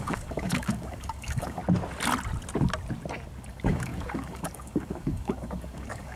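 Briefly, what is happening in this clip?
Irregular knocks and clatter in a small open fishing boat at sea as a caught fish and handline gear are handled against the hull.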